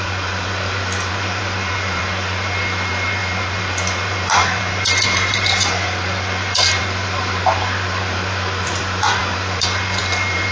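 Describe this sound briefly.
Computer keyboard keystrokes.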